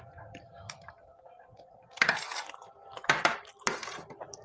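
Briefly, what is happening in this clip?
Metal spoon scraping and clinking on a serving platter as leftover pulao rice is gathered up, in uneven clusters of sharp scrapes.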